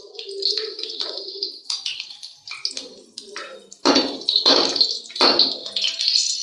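Slit green chillies sizzling and spattering in hot oil in a metal kadai, with a slotted spoon scraping and knocking against the pan as they are turned. The scrapes and spatters are loudest in the second half.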